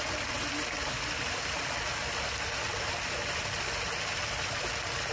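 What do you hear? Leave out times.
Water fountain running.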